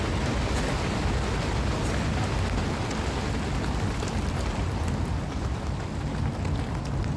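Steady hiss of light rain, with a few short sharp scrapes scattered through it: a ferro rod struck with a Swiss Army knife to throw sparks onto birch bark tinder.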